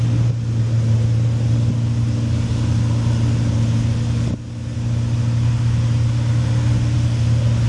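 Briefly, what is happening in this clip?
Engine of a mega mud truck (a limousine body on a lifted chassis with giant tires) running under throttle as it drives off across dirt.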